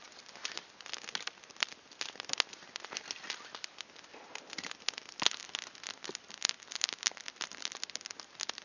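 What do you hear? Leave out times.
Wood campfire crackling, with dense, irregular sharp snaps and pops from the burning sticks and logs.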